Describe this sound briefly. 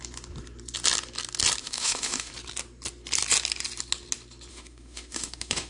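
Foil wrapper of a 2021 Prizm Draft Picks football card pack being torn open and crinkled by hand.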